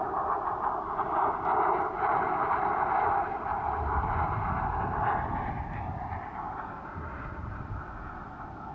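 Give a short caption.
Air rushing over a camera's enclosed housing on a weather-balloon payload, heard muffled.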